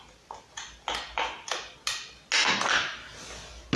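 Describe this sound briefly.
Hand-handling noises from a Husqvarna chainsaw being reassembled on a wooden workbench: a string of clicks and knocks as the steel guide bar is fitted onto the saw body.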